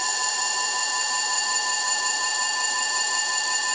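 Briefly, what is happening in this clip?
Electric bike motor spinning at a steady speed under throttle, driven by a repaired 18-FET Lyen controller: a steady, high electric whine made of several fixed tones.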